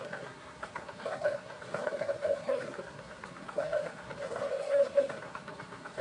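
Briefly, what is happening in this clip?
A dove cooing, faint.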